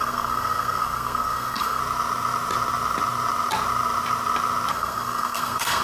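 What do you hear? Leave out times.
Light plastic clicks as a Maxell CD-R is worked off the centre hub of a slim jewel case.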